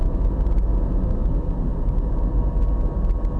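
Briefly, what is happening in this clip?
Steady low rumble of a car driving along a paved road, heard from inside the cabin: engine and road noise, with a faint whine that wavers slightly in pitch.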